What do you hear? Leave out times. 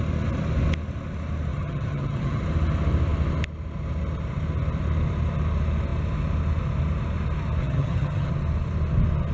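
Schlüter Profi Trac 3500 TVL's turbocharged, intercooled 320 hp MAN diesel engine running steadily while pulling a disc harrow.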